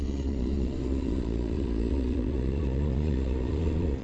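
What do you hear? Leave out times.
Caterpillar 3406E diesel of a Peterbilt 379, tuned to about 1000 hp, pulling hard through the gears. The sound comes through its straight stacks, with the pitch climbing in each gear. The sound dips briefly at each shift.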